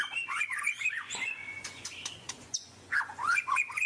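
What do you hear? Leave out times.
White-rumped shama singing loudly: a long run of short, varied whistled phrases and chattering notes with brief pauses between them.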